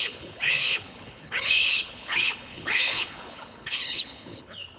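Baboon screams: a run of about seven short, high-pitched shrieks, spaced roughly half a second to a second apart.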